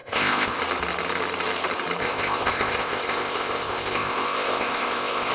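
Toy blender running with gumballs tumbling in its plastic jar: a steady whirring that starts about a quarter second in and stops near the end.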